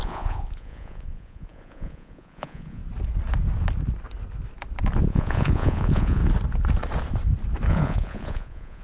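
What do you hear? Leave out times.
Mountain bike ridden over a rough, rocky track, heard from a helmet camera. The tyres and frame rattle and knock over stones above a heavy low rumble.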